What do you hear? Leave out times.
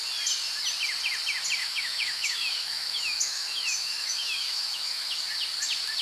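Outdoor insect and bird ambience: a steady high-pitched insect buzz throughout, with repeated rapid trills and chirps over it.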